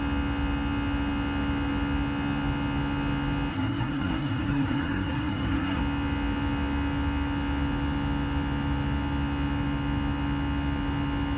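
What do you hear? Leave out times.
Airbus A320-200's CFM56-5B turbofan engines heard from inside the cabin in flight: a steady drone with a strong low hum and several fixed higher whines over a rumble of rushing air.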